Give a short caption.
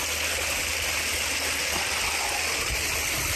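Water spilling through a sandbag wall and splashing into a pool, a steady rushing trickle.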